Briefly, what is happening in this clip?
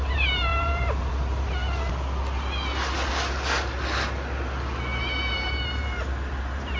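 Cats meowing.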